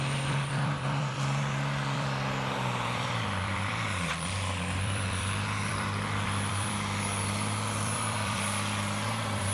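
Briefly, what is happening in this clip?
Turbo-diesel engine of a Volvo N-series pulling truck running flat out under load while dragging a weight-transfer sled.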